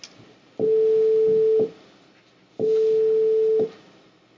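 A steady pure tone of one pitch, played twice for about a second each, two seconds apart, each a step quieter than the last: a loudness demonstration in which the tone keeps the same pitch and falls in 1-decibel steps.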